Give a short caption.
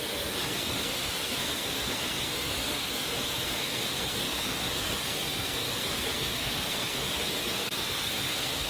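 Waterfall: a steady, even rush of falling water that does not change in level.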